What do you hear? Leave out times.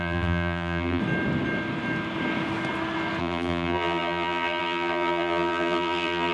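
A CN freight train led by an SD75I locomotive sounding its air horn as it approaches.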